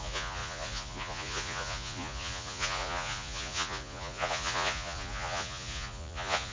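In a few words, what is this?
footsteps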